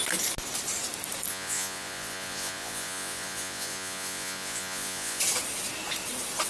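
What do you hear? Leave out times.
Small clicks and taps of painting tools being handled on a tabletop.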